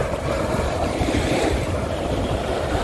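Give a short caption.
Sea surf washing onto a sandy beach, a steady rushing noise that swells and eases, with wind buffeting the microphone.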